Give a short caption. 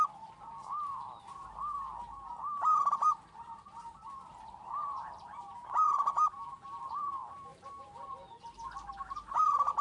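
Zebra dove (perkutut) singing: a steady run of quick, staccato coos.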